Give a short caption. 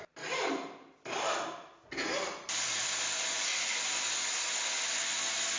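Abrasive hand strokes on a cleaver's ash-wood handle: four or five quick rubbing strokes.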